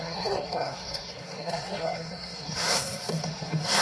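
Film soundtrack heard through a TV speaker and picked up by a phone: faint voices and street ambience, then two short noisy bursts, about three seconds in and again near the end.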